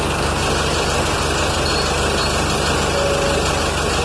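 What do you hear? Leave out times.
City bus's diesel engine idling steadily, heard from inside the bus.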